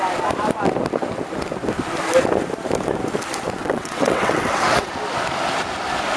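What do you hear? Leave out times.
Wind buffeting the microphone and water rushing past the hull of a motor boat under way, with scattered voices.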